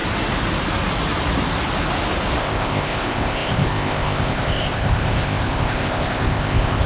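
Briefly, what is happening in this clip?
Muddy floodwater from a heavy downpour rushing past in a torrent, carrying debris: a steady, unbroken noise of running water.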